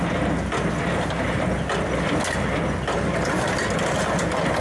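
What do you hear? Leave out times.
New Holland 377 small square baler running, packing straw into bales, with a steady run of clatter and repeated knocks from its mechanism over the steady hum of the tractor engine driving it.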